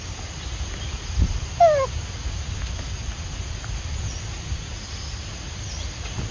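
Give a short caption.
Pig-tailed macaque giving three short calls, each sliding down in pitch.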